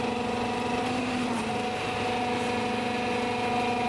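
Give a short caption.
PROTECHNIKA PBH-100 hydraulic briquetting press running.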